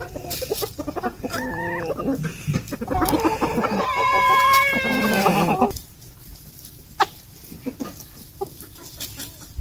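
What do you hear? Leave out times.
Free-range chickens clucking.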